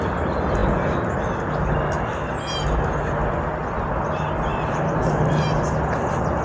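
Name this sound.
bird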